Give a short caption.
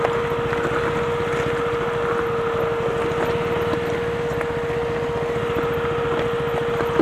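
Royal Enfield Himalayan's single-cylinder engine running as the bike is ridden slowly, with a steady whine over the rumble.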